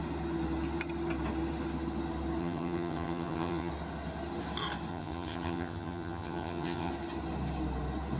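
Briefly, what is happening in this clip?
Diesel engine and hydraulics of a Hitachi crawler excavator working under load as it digs and swings.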